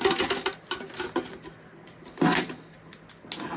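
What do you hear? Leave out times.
Hands working at a metal Pokémon card tin, trying to get it open: scattered taps, fingernail scratching and light rustling.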